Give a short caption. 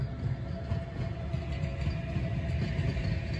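Electric-locomotive-hauled passenger train of double-deck carriages approaching and rolling past, its rumble growing steadily louder.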